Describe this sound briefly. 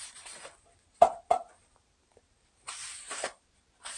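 Paper towel wiping out the inside of a ceramic-coated frying pan, a dry rubbing rustle.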